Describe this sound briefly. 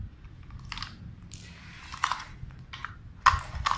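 Irregular plastic clicks, scrapes and rattles of a toy RC car being handled: its battery cover taken off and the AA batteries in it worked loose.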